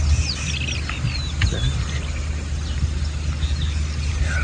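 Several wild birds calling: quick high chirps and short downward-sliding whistles, over a steady low rumble.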